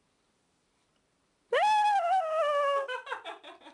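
A loud, high-pitched wailing cry from a voice starts suddenly and slides slowly downward for about a second, then breaks into a quick run of short yelps.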